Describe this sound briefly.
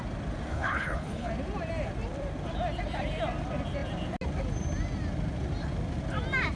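Jet aircraft of an air display flying over, a steady rushing engine noise with a low rumble, with spectators' voices around.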